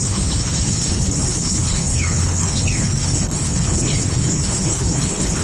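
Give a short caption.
Steady high-pitched insect chorus droning without a break, with scattered short, falling bird chirps and a low rumble underneath.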